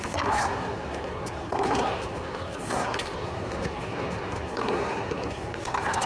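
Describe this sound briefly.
Tennis rallies.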